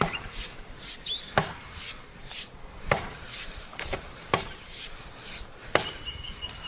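A fallen wooden branch being chopped with sharp, irregularly spaced blows, about seven in all.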